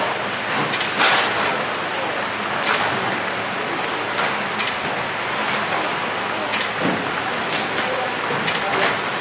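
Flow pack (horizontal wrapping) machine running, a steady mechanical whir and hiss with sharp clicks every second or two as trays of buns are pushed through.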